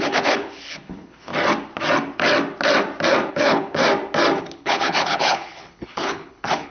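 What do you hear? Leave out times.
A belt sander running.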